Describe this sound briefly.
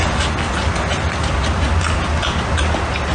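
Close-up eating sounds: chewing on a mouthful of rice and stir-fry, with irregular sharp clicks of chopsticks against a ceramic bowl.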